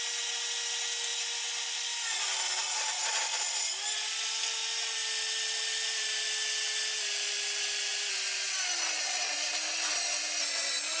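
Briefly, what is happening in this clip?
Table saw running and ripping cherry boards into strips. Its motor hum holds a steady pitch.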